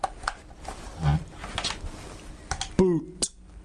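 Clicks and knocks of an HDMI cable being plugged into an Intel NUC mini PC and the unit being handled on a wooden desk. A brief voiced murmur comes about three seconds in.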